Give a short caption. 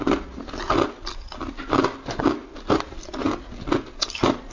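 Hard clear ice cubes being bitten and chewed.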